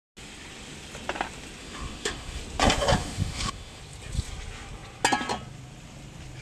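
A metal ladle clinks against an aluminium cooking pot as chicken is stirred, and water poured from a clay cup into the hot pot sizzles about three seconds in. A sharp clank a little after five seconds as the aluminium lid is set on the pot.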